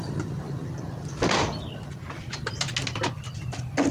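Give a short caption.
A corded hand power tool's electric motor whines.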